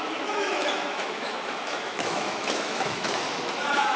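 A futsal ball being kicked and bouncing on an indoor court, giving several sharp knocks that echo around a large hall, over the shouts of the players.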